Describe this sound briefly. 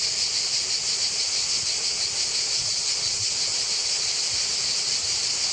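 Cicadas singing in chorus: a steady, high, shrill buzz that pulses very rapidly.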